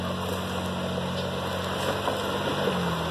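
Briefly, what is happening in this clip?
Jeep Wrangler engines running at low revs while crawling over a rocky trail, the note stepping up and down with the throttle.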